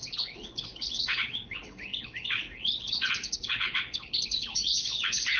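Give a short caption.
A group of sparrows chirping, with many short chirps in quick runs and a few brief pauses.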